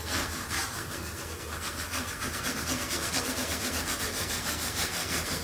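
Colored pencil scratching across toned drawing paper in quick, even back-and-forth shading strokes, several a second.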